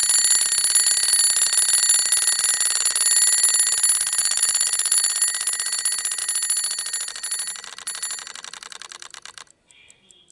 bonifazius, bürknerstr. - globus clock
20.02.2009 17:00 kleine globusuhr / little globe clock
Berlin, Deutschland